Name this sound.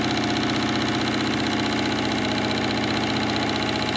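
steam engine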